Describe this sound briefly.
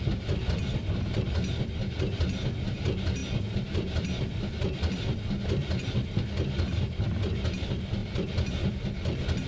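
Steady running noise of the 1910 Swedish SJ class E2 steam locomotive and its wheels on the rails, heard from inside the driver's cab while under way.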